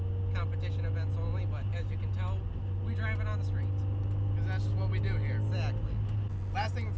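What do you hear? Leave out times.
Steady low drone of the turbocharged 1995 Mazda Miata's 1.8-litre four-cylinder and its road noise while cruising.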